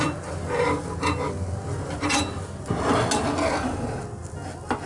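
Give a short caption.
Metal spatula scraping and tapping against an iron tawa as a besan chilla is worked loose from the pan, in irregular clicks and scrapes, over a low steady hum.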